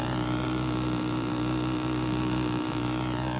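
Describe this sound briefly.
Motorcycle engine held at high, steady revs during a stationary burnout, its rear tyre spinning against the road.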